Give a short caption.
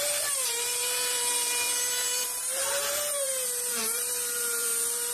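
Electric wood router running at a high whine, its pitch dipping each time the bit bites into the edge of a wooden tabletop.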